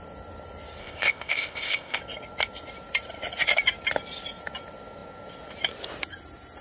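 Irregular sharp clicks and light clinks of hard objects being handled, about a dozen over some three seconds. Crickets chirping in a fast pulsing rhythm come in near the end.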